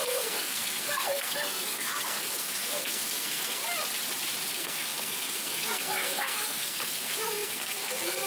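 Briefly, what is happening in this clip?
Heavy rain falling steadily on pavement and gravel, with short voices and higher-pitched calls breaking in now and then.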